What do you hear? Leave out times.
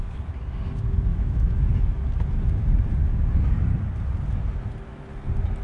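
Wind buffeting the microphone during an outdoor walk.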